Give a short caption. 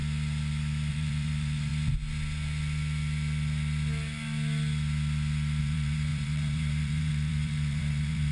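Haas VF-3SS CNC vertical mill milling an aluminum rail: the spindle and cutter run with a steady low hum under the hiss of flood coolant.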